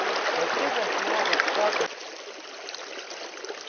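River water rushing steadily. It drops abruptly to a fainter rush about two seconds in.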